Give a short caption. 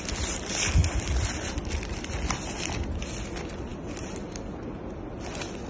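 Thin plastic bag crinkling and rustling as a handheld jump starter is slid out of it, with handling noise from the unit and its case.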